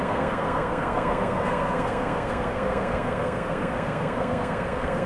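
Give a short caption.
Sapporo Municipal Subway 8000 series train (Toshiba IGBT-VVVF) running between stations, heard from inside the car: a steady rumble.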